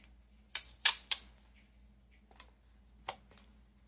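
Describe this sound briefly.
Small objects being handled on a desk: scattered sharp clicks and taps.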